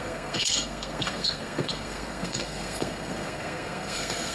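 Scattered light metallic clicks and knocks as a fitting on the drain pipe under a kitchen sink is worked on, the strongest about two-thirds of a second in. Near the end a steady hiss begins, the tap running water.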